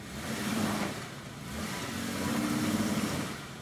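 Jeep Wrangler's engine revving under load as it climbs a rutted clay hill. It swells about a second in and again for longer in the middle, rising a little in pitch, then eases off near the end.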